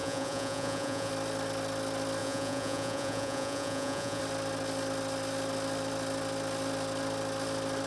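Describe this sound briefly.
Case 580C backhoe's engine running steadily at idle, heard from inside the cab: a constant, even hum with no change in speed.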